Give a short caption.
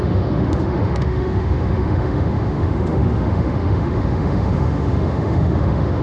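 Steady road and engine noise inside a moving car's cabin.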